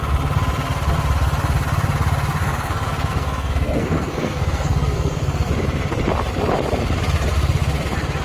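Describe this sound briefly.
A motorcycle engine running under way, heard from on the moving bike.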